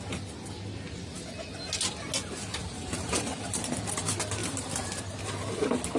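Domestic pigeons in a rooftop loft, cooing, with many scattered short sharp clicks and taps; the loudest sound is a low one about five and a half seconds in.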